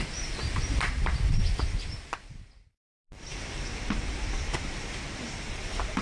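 Outdoor ambience: scattered short sharp clicks and faint high chirps over a low rumble. The sound cuts out completely for about half a second midway.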